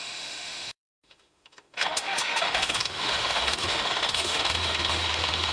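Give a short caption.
Small electric motor and gearbox of a toy RC rock-crawler car whining, rising and falling in pitch as the wheels spin in loose sand.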